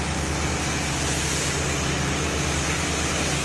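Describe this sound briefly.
A boat's engine running steadily, a low, even drone under a constant rushing noise.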